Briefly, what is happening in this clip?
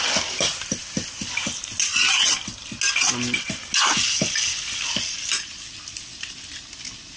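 Metal spatula scraping and stirring chicken liver and gizzard in a metal kadhai over a wood fire.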